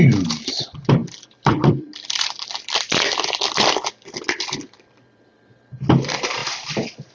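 Foil wrapper of a Score football card pack crinkling and tearing open: a few sharp crackles, then two spells of dense crinkling, the second about five and a half seconds in. A short falling pitched sound comes at the very start.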